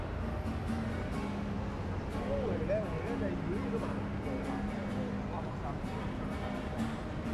neoscenes: guitarist near the Quay